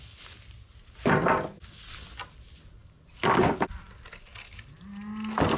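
Old wooden boards clattering as they are dropped onto a pile, three times about two seconds apart. A cow moos near the end, under the last clatter.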